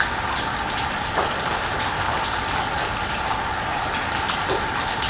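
Light sprinkling rain pattering steadily, with scattered single drops ticking.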